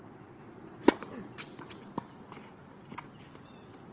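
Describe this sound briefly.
Tennis ball struck by rackets in a rally: two sharp racket hits.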